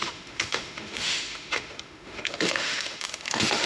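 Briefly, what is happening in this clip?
Parts being handled while a laptop is taken apart: a busy run of sharp clicks and knocks of plastic and metal pieces.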